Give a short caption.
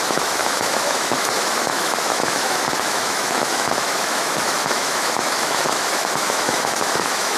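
Steady rainfall, an even hiss dotted with many sharp ticks of drops striking leaves and surfaces close by.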